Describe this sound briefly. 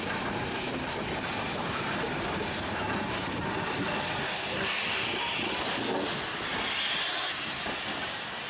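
Steam locomotive moving slowly, wheels and running gear rumbling on the rails, with repeated bursts of steam hiss.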